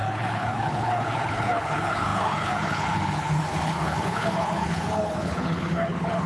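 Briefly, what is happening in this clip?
Several banger racing cars' engines running together as they race round the track, with a steady engine drone and no clear single pass-by.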